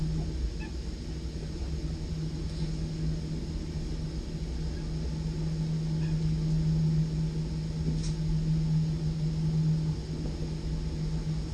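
Steady rumble of a moving commuter train, with a constant low hum, heard from the upper deck of a Gallery IV bilevel passenger car.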